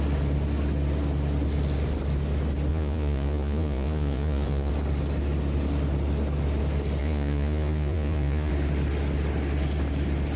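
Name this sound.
boat engine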